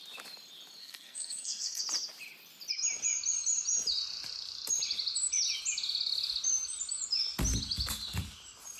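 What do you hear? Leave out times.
Forest birds chirping and singing throughout.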